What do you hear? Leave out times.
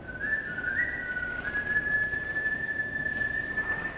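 A person whistling: a few short notes stepping upward.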